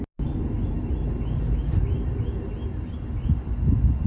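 Outdoor ambience: a faint high chirp repeats about four times a second over a low steady rumble, after a brief cut-out of all sound near the start.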